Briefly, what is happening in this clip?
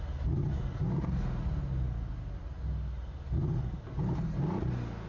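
A car engine revving several times, its pitch rising and falling.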